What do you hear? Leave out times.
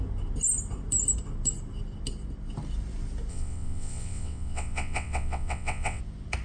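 Hands working a metal phone-opening clamp and a syringe: small clicks and scratches.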